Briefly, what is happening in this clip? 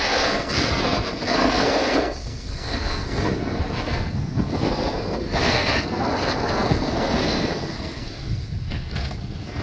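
Wind rushing over the microphone of a snowboarder's body-worn camera during a descent.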